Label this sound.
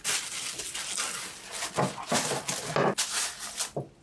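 plastic wrap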